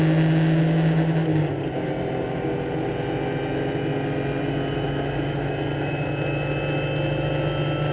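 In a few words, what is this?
race car engine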